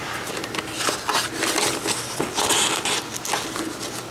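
Card-stock pages of a ring-bound handmade journal being turned by hand: faint rustling and sliding of paper with a few soft clicks.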